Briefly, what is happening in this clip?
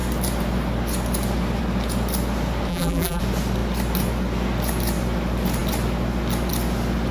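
Hair-cutting scissors snipping hair in many quick, irregular cuts, scissor-over-comb trimming, over a steady low hum.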